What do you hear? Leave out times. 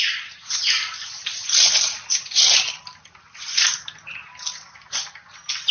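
Baby long-tailed macaque crying in short, high-pitched squeaks repeated again and again.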